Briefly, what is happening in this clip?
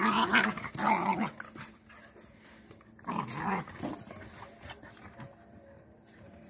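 Puppies growling and barking as they play-fight, in several bursts.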